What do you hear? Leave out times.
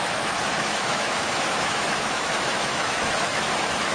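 Heavy hailstorm: hail and rain pelting down on parked cars, paving and lawn in a steady, dense rush that does not let up.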